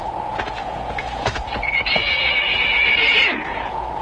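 A horse whinnies once, starting about two seconds in and lasting about a second and a half, over the clip-clop of hooves.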